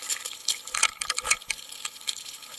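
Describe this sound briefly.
Underwater ambience.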